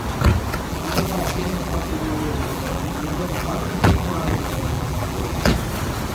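Rugby ball slapping against hands as it is passed and caught: three sharp smacks a few seconds apart.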